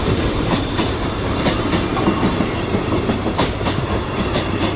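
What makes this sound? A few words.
steam train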